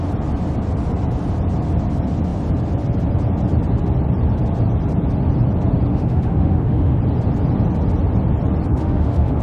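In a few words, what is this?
road noise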